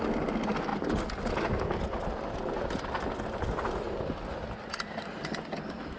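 Mountain bike rattling down a cobbled lane: the tyres clatter over the stone setts and the chain and frame rattle, with a cluster of sharp ticks about five seconds in. The rattle grows quieter toward the end as the bike slows.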